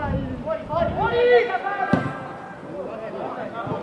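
Football players calling and shouting to each other during play, with a single sharp knock about two seconds in.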